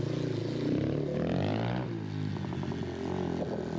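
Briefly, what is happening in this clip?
125 cc pit bike engine revving as the bike pulls away, its pitch rising in several sweeps and dropping between them as it accelerates through the gears.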